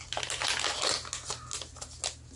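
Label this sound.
plastic bag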